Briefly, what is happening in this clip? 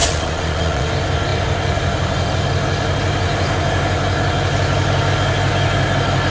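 CC 205 diesel locomotives running in double traction as they approach slowly, a steady low engine rumble that grows gradually louder.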